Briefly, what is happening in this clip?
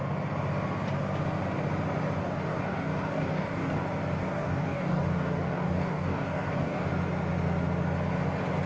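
Deutz tractor engine running steadily under load, heard from inside the cab while pulling a stubble cultivator.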